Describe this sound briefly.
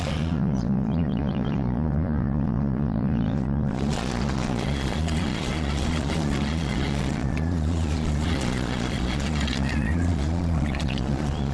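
Steady low rumble of wind and water around a fishing kayak.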